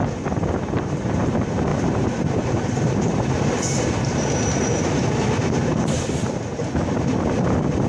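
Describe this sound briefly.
Passenger express train running, heard from an open coach door: steady wheel-and-rail rumble and clatter with air rush.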